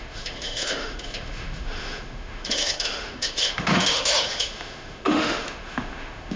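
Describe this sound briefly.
Metal clinks, rattles and sharp knocks of stainless steel lab equipment and fittings being handled.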